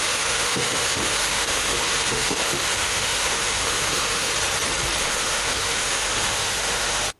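Steady sizzling hiss with scattered crackles, cutting off suddenly about seven seconds in.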